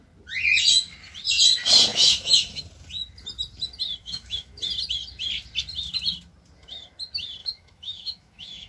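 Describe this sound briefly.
Small aviary birds chirping: many short, high chirps repeated throughout.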